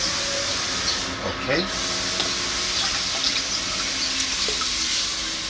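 Liquid seaweed extract being poured from a small bottle into a bucket of water mixed with pesticide, a thin stream running into the water.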